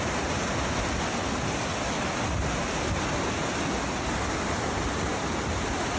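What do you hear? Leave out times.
Sea surf washing and breaking among rocky cliffs below, a continuous rush that swells and eases in slow surges. Wind gusts on the microphone add low buffeting thumps.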